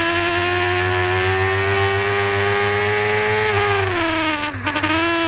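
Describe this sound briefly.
Honda supersport race motorcycle's engine heard from onboard at high revs, with wind rush.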